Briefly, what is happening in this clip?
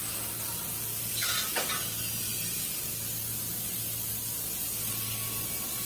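Welding shop noise: a steady low electrical hum under a broad hiss of arc welding.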